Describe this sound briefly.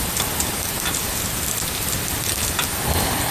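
Nori-topped karaage patties sizzling faintly on an electric hot plate, with scattered small pops and ticks throughout.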